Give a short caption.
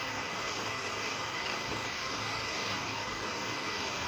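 Small petrol engine running steadily at constant speed, with a thin steady whine over it, such as a generator or engine-driven track tool at a night track-work site.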